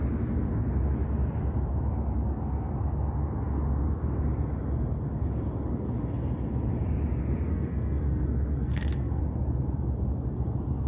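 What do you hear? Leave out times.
Steady low rumble of road traffic in the open air.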